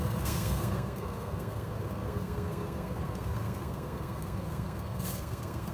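A steady low rumble, with two brief soft rustles: one about half a second in and one near the end.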